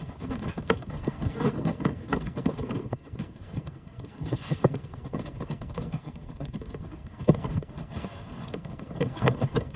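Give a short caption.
Gloved hands handling a car's plastic cabin air filter housing and filter.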